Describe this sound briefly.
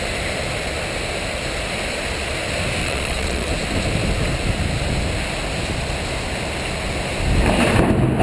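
Heavy storm rain pouring down as a steady rush of water, with low rumbles underneath.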